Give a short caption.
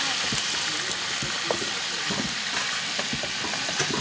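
Steady sizzling hiss of food frying in a cooking pot, with a few faint clicks through it.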